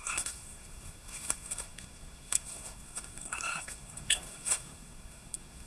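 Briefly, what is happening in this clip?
Java sparrows pecking and scratching in straw and at a seed dish.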